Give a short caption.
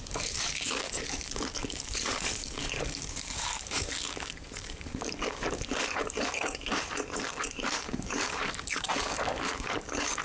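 Close-miked eating sounds: a person biting into and chewing gimbap (seaweed-wrapped rice rolls) wrapped in a perilla leaf, with crunchy bites and a continuous run of wet chewing clicks.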